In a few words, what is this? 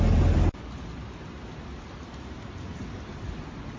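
rain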